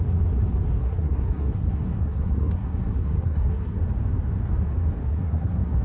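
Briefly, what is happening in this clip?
Steady low rumble of a Ford Flex driving across a bridge, heard inside the car's cabin: road and engine noise.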